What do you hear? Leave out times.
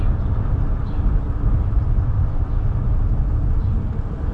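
Wind buffeting the microphone of a camera on a moving bicycle: a steady low rumble, with faint traffic or drivetrain tones underneath.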